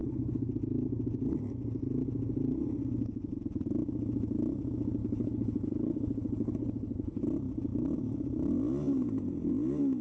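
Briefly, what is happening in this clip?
Quad bike (ATV) engine running under load, its pitch rising and falling again and again as the throttle is opened and eased.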